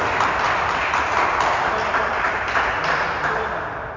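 Players clapping, with a wash of voices, echoing in a large indoor sports hall; it dies away from about three seconds in.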